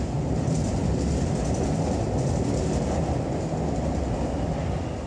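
Steady rumble and wheel-on-rail noise inside a moving MTR South Island Line S-Train car running through a tunnel, with most of the sound deep and low.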